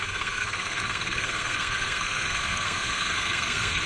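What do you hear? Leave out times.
Go-kart engine heard through an onboard camera.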